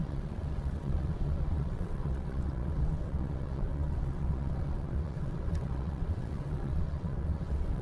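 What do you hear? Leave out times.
Steady low road noise inside the cabin of a car driving at highway speed: tyres and engine running with no change.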